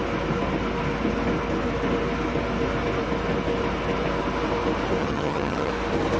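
Diesel engine of a loaded off-road dump truck running as the truck drives close past. It is a steady heavy rumble with a constant tone through it.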